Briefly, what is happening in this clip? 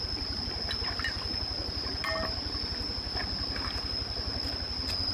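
Stream running over rocks, with a steady high-pitched insect drone above it and a few sharp knocks.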